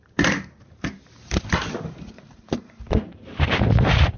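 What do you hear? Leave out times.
Handling noise from a phone: a run of irregular bumps and rubs against the microphone.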